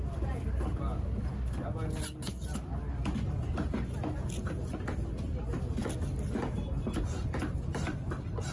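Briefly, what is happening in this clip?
A large curved fish knife chopping through a mahi-mahi into steaks on a wooden block.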